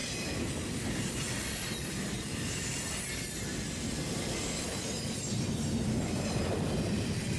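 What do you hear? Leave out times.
CSX intermodal train's double-stack container well cars rolling past: a steady rumble of wheels on rail, with scattered short, high wheel squeals.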